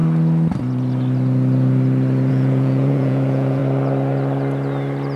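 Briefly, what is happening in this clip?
Turbocharged four-cylinder rally cars on a special stage: a Ford Fiesta R5.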